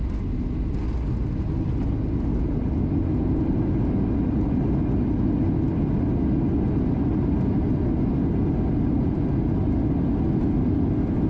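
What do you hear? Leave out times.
Jet airliner cabin noise near landing.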